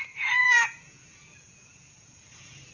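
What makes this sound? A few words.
junglefowl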